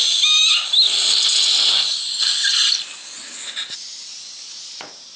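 Implant surgical handpiece running a Ø2.2 mm twist drill through a bridge guide, stopping briefly and starting again, under the hiss of water irrigation and surgical suction with a few short squeals. About three seconds in it drops to a faint steady hiss with a thin high whistle.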